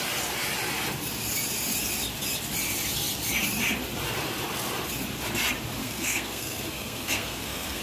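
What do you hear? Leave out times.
Belt-driven electric pressure washer spraying water inside an empty island freezer: a steady hiss of the jet, with scattered short clicks and knocks.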